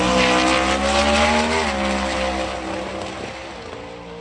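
Ford Mustang drag car launching from the start line at full throttle. The engine's pitch climbs, drops at a gear change about two seconds in, then climbs again as the car pulls away down the strip and fades.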